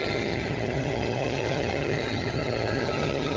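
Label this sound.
electric train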